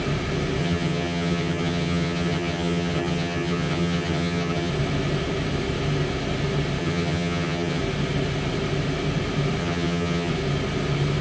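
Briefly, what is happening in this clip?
Tower air fryer oven running: its fan gives a steady, unchanging whirr with a low hum under it.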